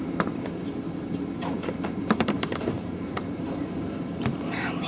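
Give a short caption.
Scattered small clicks and ticks from a mouse nosing and nibbling at the bait on a wooden snap trap without setting it off, over a steady low hum.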